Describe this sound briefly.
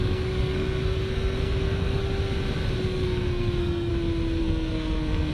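Sport motorcycle's engine running hard at track speed under heavy wind rush over the bike-mounted camera. The engine note holds high and steady.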